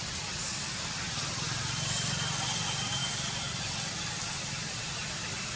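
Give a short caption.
Steady outdoor background noise: an even hiss with a low hum underneath.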